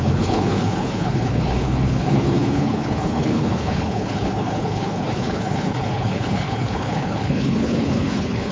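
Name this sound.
car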